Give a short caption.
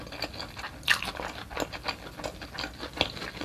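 Close-miked biting and chewing of cooked artichoke leaves.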